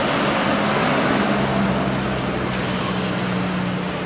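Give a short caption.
Jet airliner engines running as the aircraft rolls past on the ground.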